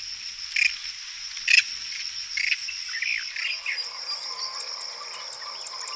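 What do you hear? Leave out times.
A steady, high-pitched insect trill.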